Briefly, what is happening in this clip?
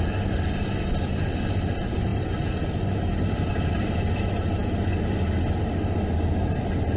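Steady low rumble with a faint hiss over it: open-air harbor ambience at the waterfront.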